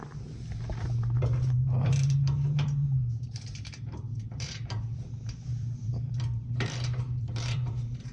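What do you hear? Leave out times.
Hand ratchet clicking in quick runs as a bolt is worked loose from a bumper guard bracket, its nut held with a wrench.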